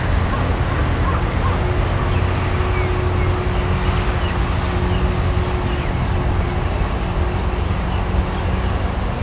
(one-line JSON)
{"title": "太湖, Kinmen County - At the lake", "date": "2014-11-04 16:12:00", "description": "At the lake, Birds singing, Wind, In the woods\nZoom H2n MS+XY", "latitude": "24.44", "longitude": "118.43", "altitude": "22", "timezone": "Asia/Taipei"}